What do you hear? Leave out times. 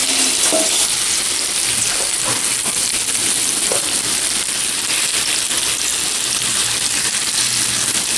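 Raw banana slices coated in spice paste sizzling as they shallow-fry in hot oil in a nonstick pan.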